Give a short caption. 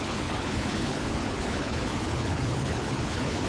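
Gale-force wind of about 45–50 knots buffeting the microphone over breaking surf: a steady, dense rush with a deep rumble.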